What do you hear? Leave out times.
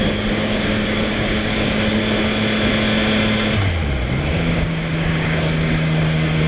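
Yamaha MT-09 motorcycle engine heard from on the bike while riding, running steadily.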